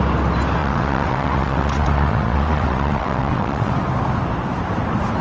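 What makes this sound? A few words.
ambient noise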